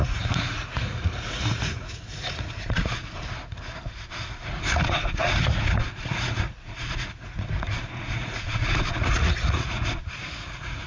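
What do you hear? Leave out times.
Plastic sled scraping and bumping over snow, with irregular knocks and the rustle of snow and snowsuit fabric right against the camera. The sound comes in several louder bursts.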